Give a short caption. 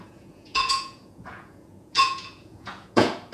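Ice cubes dropped into a glass blender jar onto fruit: an irregular run of clattering knocks and clinks, a few with a short ringing tone from the glass.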